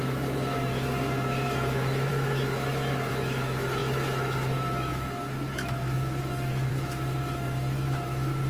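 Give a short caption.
Tractor engine running steadily under load while pulling a Cosmo Continuo compact disc harrow through the soil.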